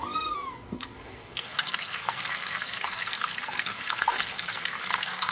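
A kitten gives one short meow near the start; then, about one and a half seconds in, a tap begins running steadily into a sink where a wet black kitten is being bathed.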